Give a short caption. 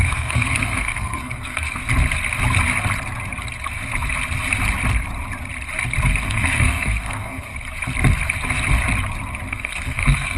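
Single racing scull under way.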